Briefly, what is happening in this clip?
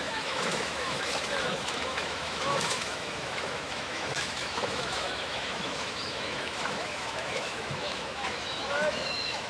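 Background chatter of a riverbank crowd, with no clear words, over steady outdoor noise and a few scattered sharp clicks.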